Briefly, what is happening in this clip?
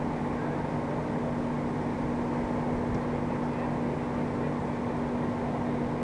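Fire trucks' diesel engines running steadily at idle as a constant low drone, keeping the raised aerial ladders powered.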